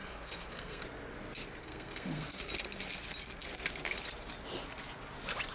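A bunch of metal keys jingling and clinking as they are handled, busiest in the middle stretch.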